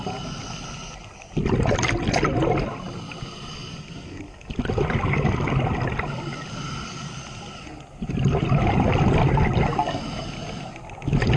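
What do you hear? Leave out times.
Scuba diver breathing through a regulator underwater.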